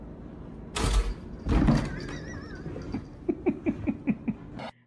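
A sudden loud clatter about a second in and a heavier bang just before two seconds, then a short wavering cry and a run of quick, falling, laugh-like pulses.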